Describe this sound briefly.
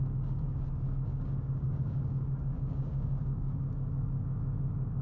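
2016 Chevrolet Silverado 2500HD's 6.0-litre Vortec V8 running through an aftermarket exhaust while the truck is driven. The note is steady.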